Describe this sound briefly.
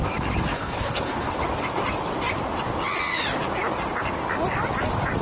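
Mallard ducks quacking in many short calls.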